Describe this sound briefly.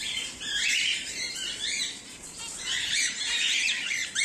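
A mixed aviary of cockatiels and zebra finches calling non-stop: many short overlapping chirps and squawks.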